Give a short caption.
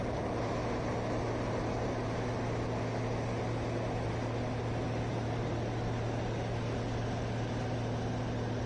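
Combine harvester working a wheat field.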